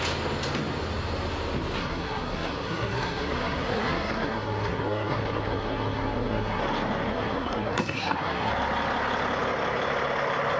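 A vehicle engine running steadily with a low hum, and one sharp knock about seven and a half seconds in.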